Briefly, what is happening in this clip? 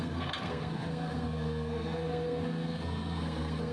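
Kobelco SK200 excavator's diesel engine running under load as it digs and swings soil into a dump truck. The engine note shifts several times as the hydraulics work, with a few sharp knocks of bucket and falling dirt.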